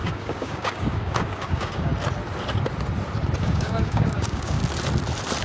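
Background voices and bustle of a busy shop, with a few sharp clicks and rustles from a plastic socket board and its cardboard box being handled.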